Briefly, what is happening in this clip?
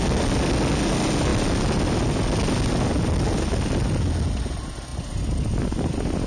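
Kawasaki KLR650's single-cylinder four-stroke engine running as the bike is ridden.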